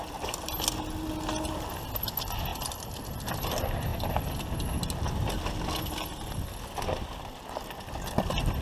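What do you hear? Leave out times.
Mountain bike ridden down a rough dirt trail: the bike's parts rattle and clatter over the bumps without letup, over a steady low rumble of tyres on dirt and wind on the microphone.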